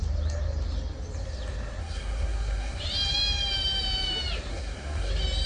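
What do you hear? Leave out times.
Cat meowing.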